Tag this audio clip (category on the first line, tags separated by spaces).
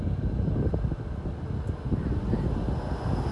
Sound effects > Vehicles
Tampere traffic